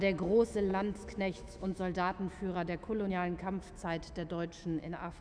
Echos unter der Weltkuppel 04a Wissmann Ostfront